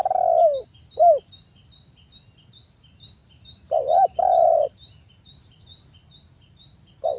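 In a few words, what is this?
dove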